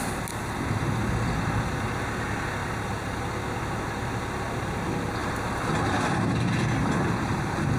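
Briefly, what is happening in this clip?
International 7400 refuse truck's diesel engine running steadily at the curb.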